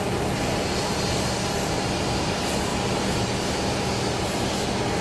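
Jet engines of an Airbus A320 on final approach with gear down: a steady rushing noise with a thin, steady high tone running through it.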